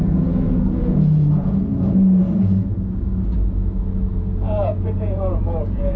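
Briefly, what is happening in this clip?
Diesel engine and hydraulics of a John Deere knuckleboom log loader heard from inside its cab: a loud, steady low drone that swells now and then as the boom and grapple work. Scattered short knocks and clatter sound through it.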